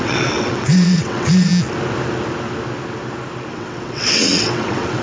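A woman sniffling through her nose, the way one does when crying: two short sniffs with a slight hum about a second in, and one more sniff a little past four seconds.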